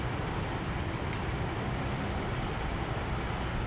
Nanzih District, Kaohsiung - Traffic Noise
In front of the entrance convenience stores, Traffic Noise, Sony ECM-MS907, Sony Hi-MD MZ-RH1
29 March, 15:37